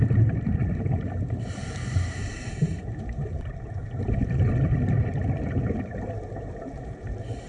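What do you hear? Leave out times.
Scuba diver breathing through a regulator underwater.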